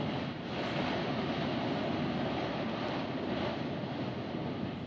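Stromboli volcano erupting: gas jetting from the summit crater throws up lava spatter with a loud, steady rushing noise.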